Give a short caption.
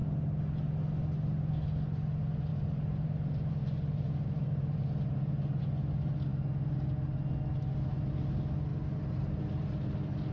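Diesel engine of a Wirtgen SP 15 slipform paver running steadily while it slip-forms a concrete crash barrier: a constant low hum with faint ticks above it.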